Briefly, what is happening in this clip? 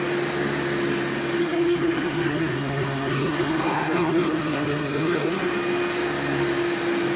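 Hoover Power Drive self-propelled upright vacuum cleaner running steadily as it is pushed back and forth over carpet, with a rubbing that the owner puts down to broken tabs on a worn base plate.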